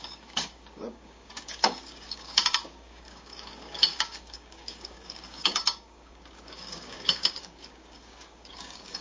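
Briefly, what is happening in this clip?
Clockwork motor of a vintage Marx 'Old Jalopy' tin wind-up toy car running after being wound.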